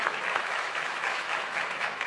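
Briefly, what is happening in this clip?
Audience applauding steadily.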